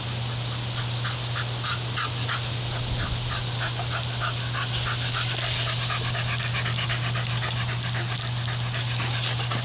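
A dog panting hard and fast close to the microphone, winded from running play. There are quick breaths about three to four a second, growing quicker and louder in the second half.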